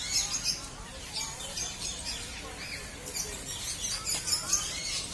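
A flock of small caged parrots (lovebirds) chattering, with many quick, high, overlapping chirps.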